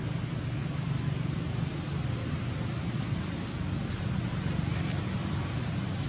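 Steady rumbling background noise with a constant high hiss over it. No separate sound stands out.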